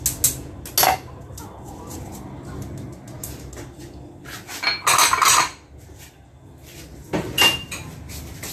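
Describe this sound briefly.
Stainless-steel mesh sieve sifting flour over a plastic bowl: shaken in bursts of rattling and rustling.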